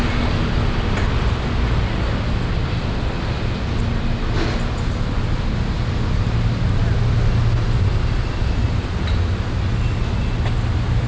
Ln., Chenggong 1st Rd., Keelung City - Walking through the rail underpass
Traffic Sound, Walking through the rail underpass, Traveling by train
4 August 2016, ~08:00